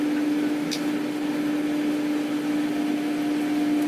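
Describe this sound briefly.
A steady, even hum with a background hiss, like a small fan or appliance running in a small room.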